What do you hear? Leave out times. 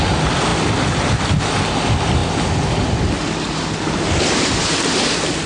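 Wind buffeting the microphone over the rush and hiss of waves breaking along the hull of a Westsail 42 sailboat under way in rough seas.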